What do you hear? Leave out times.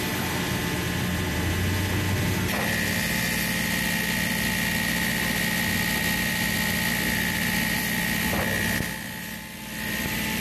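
Toilet paper converting machinery running.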